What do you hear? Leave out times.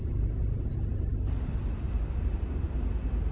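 Steady low rumble of a large car ferry under way, its engines running as it sails out of port.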